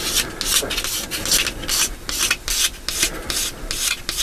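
Small plastic model-kit part being sanded by hand in short, quick scratchy strokes, about three to four a second, smoothing the edge of the part.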